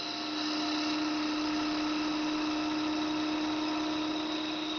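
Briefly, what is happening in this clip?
Hempel copy lathe running as it turns a wooden spindle.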